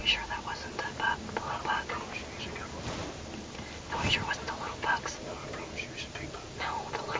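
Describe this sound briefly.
Hushed whispering by people keeping quiet, in several short runs.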